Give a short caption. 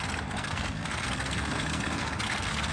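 Bristol Hercules radial and Rolls-Royce Merlin V-12 aero engines running on ground-run trailers with their propellers turning.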